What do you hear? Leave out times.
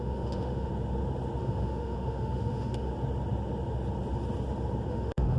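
Car driving on an unpaved road, heard from inside the cabin: a steady rumble of engine and tyres.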